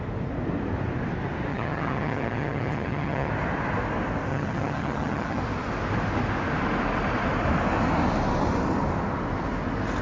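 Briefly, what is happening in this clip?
Road traffic on a city street: a steady hum of cars with several vehicles passing, their tyre and engine noise swelling and fading.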